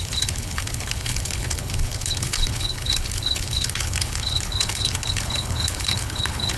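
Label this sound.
campfire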